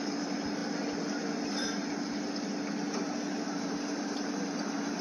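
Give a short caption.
Lobster tank's water pump and circulating water running: a steady hum with a constant rush of water.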